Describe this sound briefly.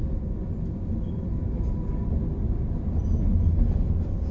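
Resistance-controlled JR West 103 series (3550 subseries) electric train running: a steady low rumble from the wheels and running gear.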